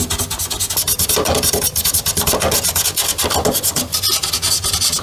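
A fiberglass pen scrubbing the gold edge-connector contacts of a circuit board in rapid back-and-forth strokes, a dry scratchy rasp that polishes the contacts clean and shiny.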